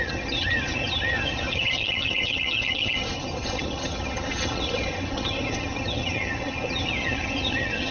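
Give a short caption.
Wild songbirds singing.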